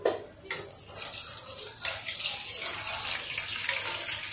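Hot used sunflower frying oil poured from a frying pan into a metal bowl: a steady, faint trickling hiss after a couple of light knocks at the start.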